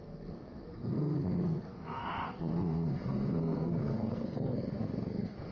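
A dog growling in low, drawn-out rumbles, in several bouts from about half a second in until about four and a half seconds in.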